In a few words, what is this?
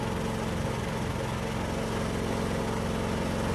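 sawmill engine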